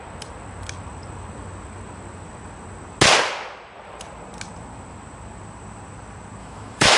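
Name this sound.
revolver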